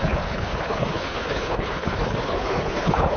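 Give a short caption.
Wind buffeting the microphone in gusts over small waves splashing against a rocky shoreline.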